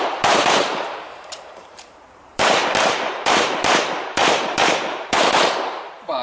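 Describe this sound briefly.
Handgun shots fired in quick succession, about a dozen in all, each with a short echoing tail. A string of four comes first.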